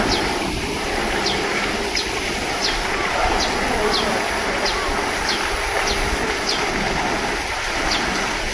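Steady wash of pool water and outdoor background noise. Over it, a short high chirp falling in pitch repeats again and again, roughly every half to two-thirds of a second.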